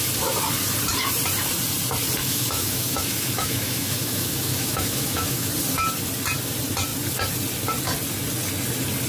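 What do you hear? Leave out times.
Pieces of milkfish sizzling as they fry in hot oil in a wok, while a metal spatula stirs and scrapes them, tapping the pan with sharp clicks.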